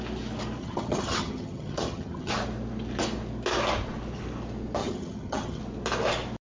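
A metal utensil scraping and clinking against a metal mixing bowl as chunky salsa of corn, pineapple and tomato is tossed, in irregular strokes roughly every half second. The sound cuts off abruptly near the end.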